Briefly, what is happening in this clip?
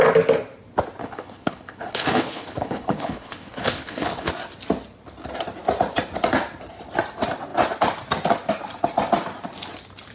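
Plastic wrap and foil trading-card packs crinkling and tearing as a cardboard mega box is opened and its packs are unwrapped, in irregular rustling bursts.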